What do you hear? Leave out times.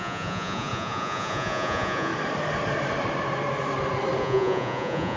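Saitama Line electric commuter train pulling into the station and slowing as it passes close by. Its whine of several tones falls slowly in pitch over the rumble of wheels on rail.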